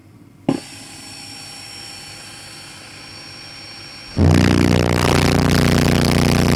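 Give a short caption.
Dual-2-ohm Soundstream XXX15 subwoofers wired to a 0.5 ohm load, playing a loud, steady 30 Hz test tone from a Power Acoustik EG1-10000D class D amplifier run at full output for a clamp test. A single sharp pop comes first.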